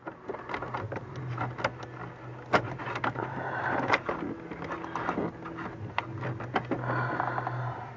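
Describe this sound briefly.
Wiring harness and plastic dash parts rustling and clicking as hands push the wires up behind the dash, with several sharp clicks, over a steady low hum.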